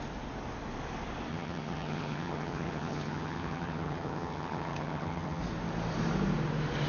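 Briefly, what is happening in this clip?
Road traffic noise, a steady low rumble of cars.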